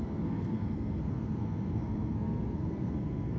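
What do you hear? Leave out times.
Steady low rumble of cabin noise inside a Boeing 737 MAX 8 on approach, from its CFM LEAP-1B engines and the airflow past the fuselage, with a faint steady whine above it.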